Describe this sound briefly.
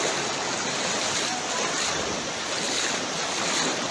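Floodwater rushing and splashing.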